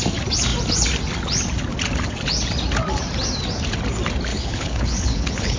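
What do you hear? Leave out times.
Small birds chirping in short, repeated calls over a steady low outdoor rumble and the trickle of a shallow stream.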